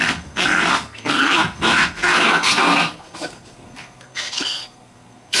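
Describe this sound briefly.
Two dachshund puppies growling in rough play-fighting.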